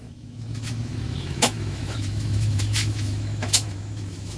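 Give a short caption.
Two-burner gas stove being lit.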